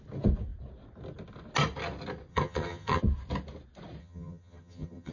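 Irregular knocks and clicks from working at the macerator pump tank's lid and its locking tab. The sharpest click comes about two seconds in.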